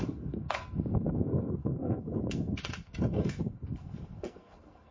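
Gunfire at an outdoor shooting range: a series of sharp cracks, several bunched together around the middle, over a low wind rumble on the microphone.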